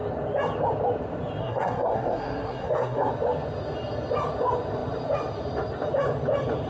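Dogs yapping in quick clusters of short barks, over a steady low background noise.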